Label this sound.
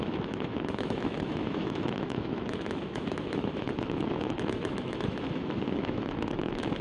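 fireworks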